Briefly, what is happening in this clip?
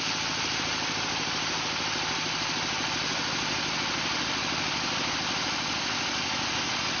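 Large band sawmill running, a continuous machine drone with the saw blade's steady hiss.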